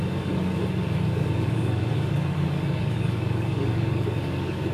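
Creality 3D printer printing a first-layer bed-leveling test: its stepper motors whine in short tones that shift in pitch as the print head moves, over a steady hum from its fans.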